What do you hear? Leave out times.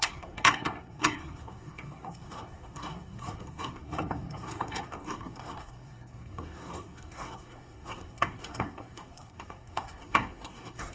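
Hand ratchet and socket extension clicking and clinking against the metal of an old outboard motor's powerhead as its bolts are worked at: irregular sharp metal clicks.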